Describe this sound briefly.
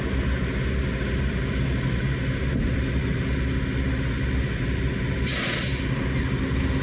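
Semi truck idling with a steady low diesel rumble.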